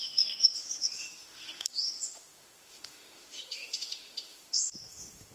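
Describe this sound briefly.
Small birds chirping in quick, busy runs of high notes.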